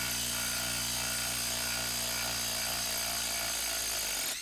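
Hilti brushless impact driver hammering steadily as it drives a 4-inch lag screw into solid wood. It stops suddenly near the end, once the lag is fully driven.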